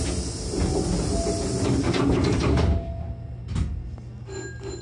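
Hankyu train's air-operated sliding passenger doors closing: a loud hiss of air, then the two door leaves rumble shut, ending abruptly about three seconds in.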